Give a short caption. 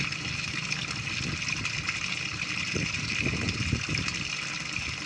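Water pouring from a pipe into an IBC fish tank, splashing steadily on the surface.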